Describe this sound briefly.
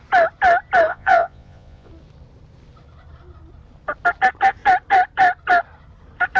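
Turkey yelping.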